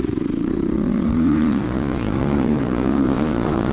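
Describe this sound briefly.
Dirt bike engine heard from the rider's onboard camera during a practice lap, its pitch rising and falling with the throttle through corners and straights.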